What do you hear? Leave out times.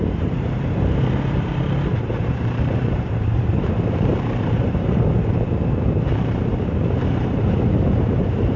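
Suzuki GS500F parallel-twin motorcycle engine running under way, with steady wind noise buffeting a helmet-mounted microphone.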